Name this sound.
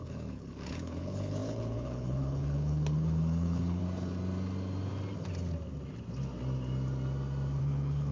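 car engine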